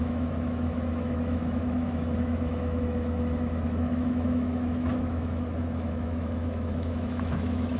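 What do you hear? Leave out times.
Hyundai crawler excavator's diesel engine running steadily under work, with a few short knocks and clanks of the bucket and rock.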